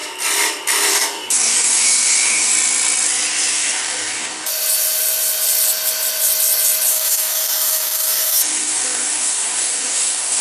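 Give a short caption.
A hand turning chisel cutting a spinning oak handle on a small wood lathe: a steady scraping hiss over the lathe motor's low hum.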